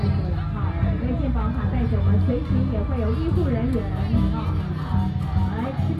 Dajia Jenn Lann Temple, 大甲區大甲里 - In the square of the temple
Temple fair, In the square of the temple
24 March 2017, 15:51